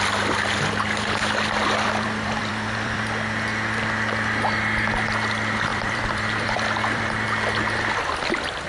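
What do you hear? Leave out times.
River water running through a shallow pool.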